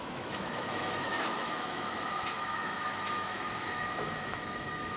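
1974 DEVE hydraulic elevator running after a car button is pressed: a steady rumble with a high whine that comes in about half a second in and cuts off suddenly near the end, as the car stops. A few faint clicks along the way.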